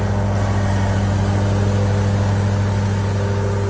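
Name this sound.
lawn mower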